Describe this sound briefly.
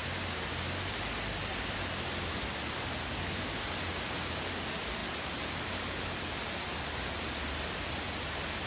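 Fast, shallow river water rushing over rocks, with 4x4 engines running low underneath.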